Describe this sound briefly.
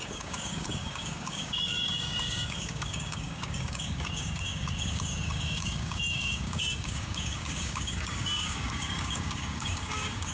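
A cart horse's hooves clip-clop steadily on a paved road as it pulls a horse cart, over a low rumble of street traffic.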